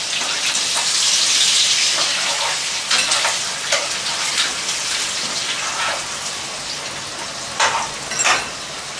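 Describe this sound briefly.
A fork or spoon clicking against a bowl a handful of times as salad greens are mixed, over a steady hiss. It opens with a moment of hen clucking.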